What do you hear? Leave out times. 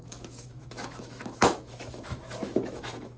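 Opening a small cardboard shipping box by hand: a thin metal tool scratching and slicing through the packing tape, with irregular scrapes, rips, taps and rustles of cardboard as the box is worked open.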